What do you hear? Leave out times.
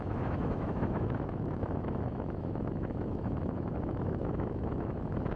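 Wind buffeting the microphone of a camera carried on a moving motorbike: a steady, loud rush, with the bike's engine and road noise underneath.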